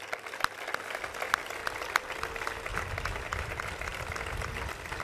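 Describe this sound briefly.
Crowd applauding.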